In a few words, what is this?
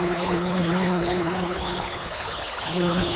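brook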